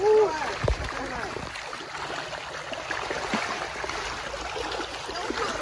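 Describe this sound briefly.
Large tilapia thrashing at the surface of a crowded fish cage: a continuous churning and splashing of water, with a few sharper splashes.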